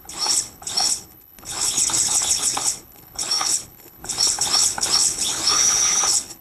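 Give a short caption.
Brushless motors of an MXP230 mini quadcopter whining in a series of short throttle blips, each spinning up and cutting off sharply. The ESCs, flashed with BLHeli and OneShot125, actively brake the motors, so they spin down almost instantly instead of winding down gradually.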